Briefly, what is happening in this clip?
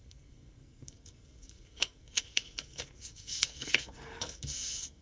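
Paper cards and sticker sheets handled and slid over a desk: scattered light taps, clicks and rustles.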